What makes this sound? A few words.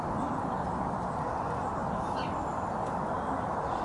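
bird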